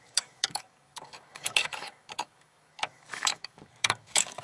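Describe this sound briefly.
Flat-blade screwdriver clicking and scraping against the small metal retaining clip on a brake pedal bracket as it is pried out. The clicks come sharp and irregular, in clusters.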